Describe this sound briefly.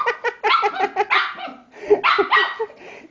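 Pomeranian barking in short, quick runs while a child laughs.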